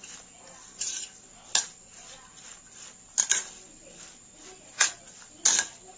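A metal spoon stirring a thick mayonnaise, corn and onion mix in a stainless steel bowl, clinking sharply against the bowl about five times at uneven intervals, with soft stirring between the clinks.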